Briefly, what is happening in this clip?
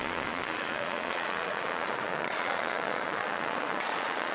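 Ice hockey game in play heard in the arena: a steady wash of arena noise, broken by several sharp clicks of sticks striking the puck.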